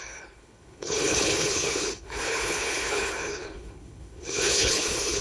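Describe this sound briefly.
A woman taking slow, deep yoga breaths while holding a pose.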